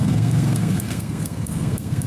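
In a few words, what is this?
engine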